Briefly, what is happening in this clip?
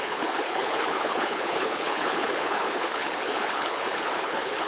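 Small stream babbling over rocks: a steady, even rush of flowing water.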